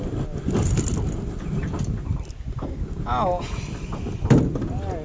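Irregular low rumble of wind buffeting the microphone, with a sharp knock near the start and another about four seconds in.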